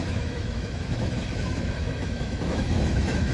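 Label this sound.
freight train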